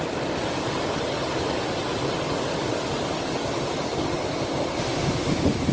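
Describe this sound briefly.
A six-metre waterfall of brown rain-swollen stream water rushing steadily over a rock face.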